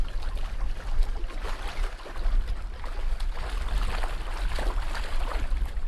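Water splashing and churning as a snorkeler kicks with fins along the surface, under a heavy low wind rumble on the microphone.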